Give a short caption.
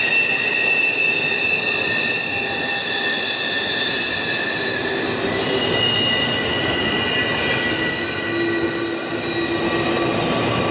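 Double-stack container freight train rolling past, its wheels squealing in several high pitches that shift and overlap over the steady rumble of the cars.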